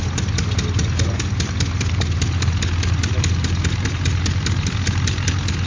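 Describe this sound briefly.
Old Kirloskar 8 hp stationary single-cylinder diesel engine running steadily at idle, with an even, rapid firing beat and a low hum.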